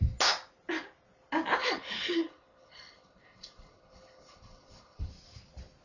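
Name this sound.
knocks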